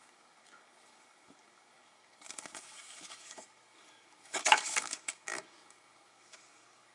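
Glossy paper pages of a booklet being turned by hand: a short rustle about two and a half seconds in, then a louder, crackling page turn around the middle.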